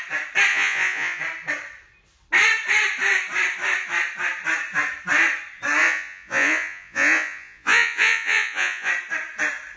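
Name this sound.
duck call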